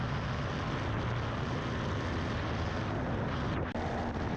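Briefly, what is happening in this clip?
Ultralight aircraft's propeller engine running steadily in flight, heard from the open cockpit with wind rushing over the microphone.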